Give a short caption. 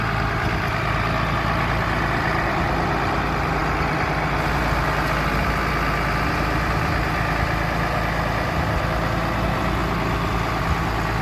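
2016 Ram 5500 bucket truck's engine idling steadily, with a steady whine over the low engine note.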